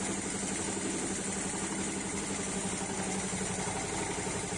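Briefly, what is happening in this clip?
Belt-driven twin-cylinder reciprocating air compressor, powered by an electric motor, running steadily with a rapid, even pulsing beat and a steady high hiss. It is supplying compressed air to a borewell air-lift pump.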